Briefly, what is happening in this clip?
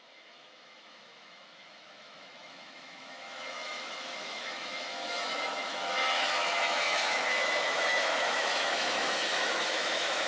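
Boeing 737-900ER's CFM56-7B turbofan engines at takeoff thrust as the jet rolls down the runway past the listener.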